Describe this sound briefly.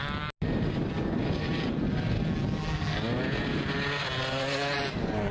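Youth mini quad (ATV) engines revving up and down as the quads race along the track.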